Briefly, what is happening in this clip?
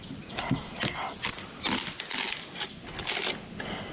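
Metal pry bar striking and levering rotted cedar fascia board off the house, with wood cracking.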